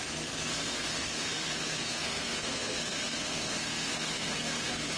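A steady, even rushing hiss that holds at one level, with no distinct events.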